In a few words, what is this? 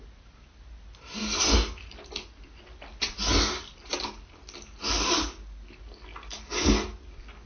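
noodle slurping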